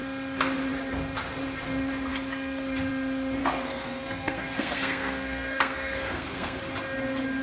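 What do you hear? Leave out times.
Salvagnini P4 CNC panel bender running through a bending cycle.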